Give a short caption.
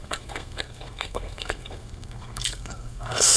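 Close-miked eating of black bean sauce noodles with cucumber.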